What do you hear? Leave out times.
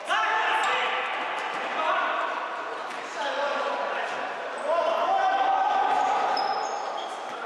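Futsal players shouting calls to each other in a sports hall with an echo, over the knocks of the ball being kicked and bouncing on the wooden court.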